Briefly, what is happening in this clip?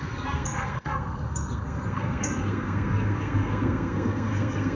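Small songbirds chirping: short, high chirps and quick down-slurred notes scattered throughout, over steady background noise with a low hum.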